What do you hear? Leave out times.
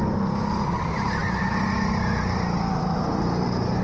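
Go-kart engine running hard from onboard, its pitch rising and falling again and again as the kart accelerates and slows through the corners, with other karts running close by. Short tyre squeals come in a few times.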